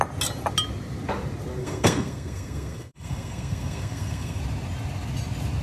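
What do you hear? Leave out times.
A few light clinks of dishes and utensils over a steady low hum.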